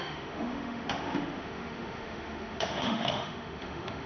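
Metal clinks and knocks of an espresso machine's portafilter being fitted up into the group head. A sharp clink comes at the start, another about a second in, and a quick run of three clinks around three seconds in.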